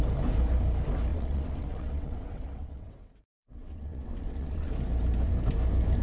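Steady low rumble of a small boat's engine running, with faint steady tones above it. It fades out to silence about halfway through and fades back in a moment later.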